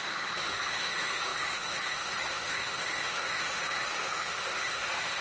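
Electric hand whisk running steadily, its wire whisk beating butter, sugar and egg into a creamy cake batter in a glass bowl, with an even motor whine.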